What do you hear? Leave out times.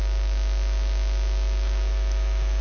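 Steady low electrical mains hum on the recording, unchanging throughout, with no handling noises heard.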